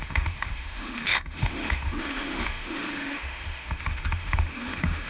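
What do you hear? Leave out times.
Two-stroke enduro motorcycle ridden hard on a dirt trail, the engine revving up and falling back again and again through the gears, with heavy wind buffeting on the helmet-mounted camera's microphone.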